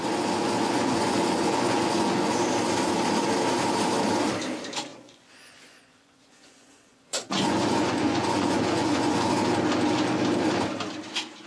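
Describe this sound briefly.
Boxford lathe running under power while taking light screwcutting passes on an internal thread.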